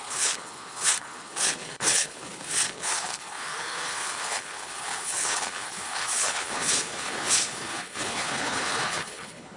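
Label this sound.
toy motor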